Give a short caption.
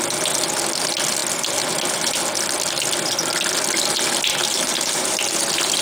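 Kitchen faucet running a thin stream into a stainless-steel sink, with irregular splashes and spatters as a cat's paw swats through the stream.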